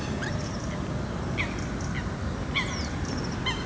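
Geese honking: short, separate calls at irregular intervals of half a second to a second, one with a falling whistle, over a steady low background noise.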